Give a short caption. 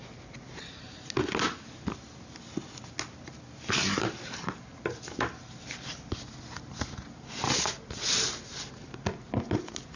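Cardboard FedEx box being handled and torn open by hand: irregular knocks, scrapes and rustles of cardboard.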